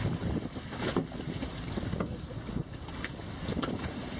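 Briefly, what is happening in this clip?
Wind buffeting the microphone over the rush of sea water along a fishing boat's hull, with a few brief splashes as fish on a multi-hook line are hauled to the surface.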